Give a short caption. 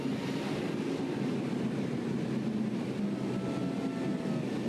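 C-130 Hercules' Allison T56 turboprop engines and propellers droning steadily, heard loud from inside the cabin as the aircraft lands and rolls out on the runway.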